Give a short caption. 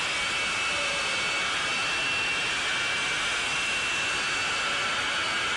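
Jet engine of a jet-powered drag car running on the strip: a steady high-pitched whine with several held tones over a dense rush.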